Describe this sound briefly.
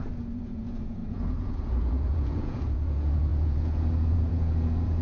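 Volvo Olympian double-decker bus with a Voith automatic gearbox heard from on board, its diesel engine running on the road.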